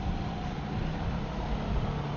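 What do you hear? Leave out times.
City street ambience: a steady low rumble of traffic, with wind buffeting the microphone.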